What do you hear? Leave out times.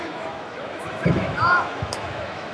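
Indoor arena ambience at a jiu-jitsu match.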